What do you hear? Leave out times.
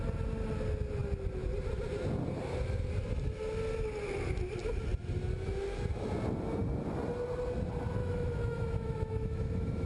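Electric go-kart motor whining under the driver, its pitch dipping several times as the kart slows for corners and climbing again as it accelerates down the straights, over a steady low noise from the kart running on the track.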